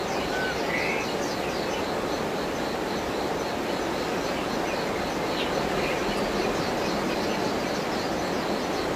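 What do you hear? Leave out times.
Forest ambience: a steady background hiss.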